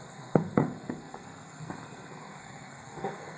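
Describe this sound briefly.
Distant aerial fireworks shells bursting: an irregular series of sharp bangs.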